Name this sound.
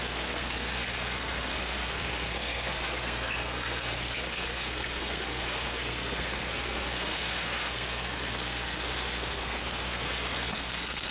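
film soundtrack hiss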